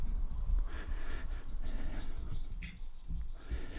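A tomo nagura stone rubbed back and forth on a Japanese natural whetstone of the hard suita layer, a quiet, uneven scraping that raises slurry only slowly.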